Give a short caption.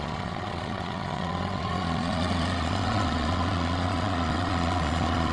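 John Deere 6330 tractor's diesel engine running at low revs.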